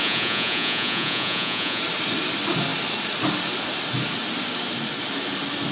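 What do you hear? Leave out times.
Compressed air hissing out under the floor of a JR Kyushu 305 series electric train standing at a station.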